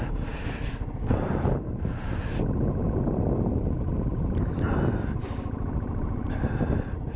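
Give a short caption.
A motorcycle on the move.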